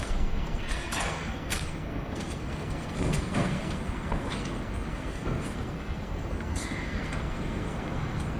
amsterdam, 2009, canal ambience, invisisci